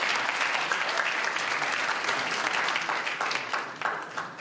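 Audience applauding: dense clapping that thins out into a few scattered claps near the end.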